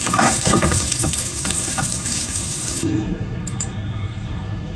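A metal spoon scraping and knocking against a nonstick kadai while scooping fried onion and spices out, over hot oil sizzling. The sizzle stops abruptly about three seconds in, leaving only a faint low hum.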